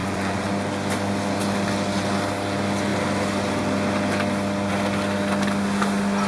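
A steady low hum over a constant hiss, unchanging throughout, with a few faint ticks.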